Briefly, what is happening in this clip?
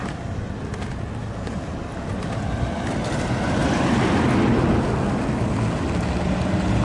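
Roller skate wheels rolling on asphalt: a steady rumble with scattered ticks. A motor vehicle passes.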